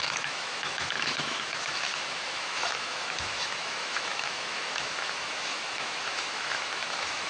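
Feet of walking stilts crunching in crisp snow, a quick run of sharp crunches at first, then sparser and fainter as the walker moves away.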